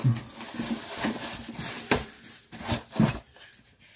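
Bubble wrap and cardboard rustling and crinkling as a wrapped item is pulled out of a shipping box, with a few soft bumps; it goes quiet near the end.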